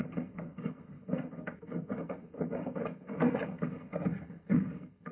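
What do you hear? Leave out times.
Rapid, irregular scraping and clicking as a screw is driven by hand to fasten a rod holder to an aluminium boat's gunwale.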